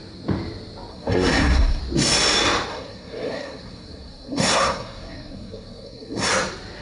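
A weightlifter's heavy breathing during a barbell lift: several sharp, noisy breaths through nose and mouth, the loudest between about one and three seconds in, then two shorter ones later.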